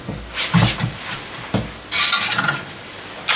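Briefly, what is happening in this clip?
Parts of a briefcase 3D printer's Z-axis frame being handled and fitted onto its baseboard: several short bursts of rattling, scraping and knocking of metal rods and plastic parts.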